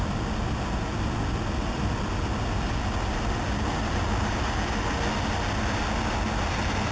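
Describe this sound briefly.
Freight train rolling through the station on a far track: a steady, even rumble and rail noise from its wagons.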